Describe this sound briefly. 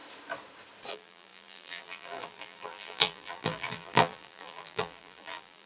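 Plastic parts of a Vorwerk VR100 robot vacuum being taken apart by hand.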